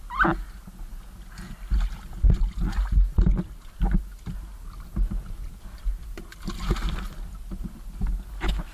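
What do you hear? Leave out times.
Water sloshing and splashing in a plastic basin as hands work in it, with irregular knocks and thumps against the basin.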